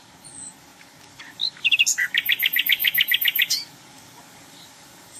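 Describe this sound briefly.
Common nightingale singing in separate phrases: loud, rapid rattling trills broken by pauses filled with soft, thin high notes.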